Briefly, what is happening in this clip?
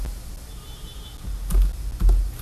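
A few scattered computer keyboard keystrokes, sharp separate clicks, over a steady low background hum.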